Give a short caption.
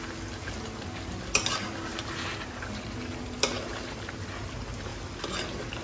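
Duck meat and potatoes sizzling and bubbling in a pan while a steel spatula stirs them.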